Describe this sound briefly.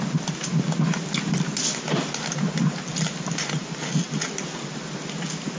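Light clicks and small metallic knocks of a pitbike carburettor being handled and assembled by hand, its slide and spring being fitted into the body.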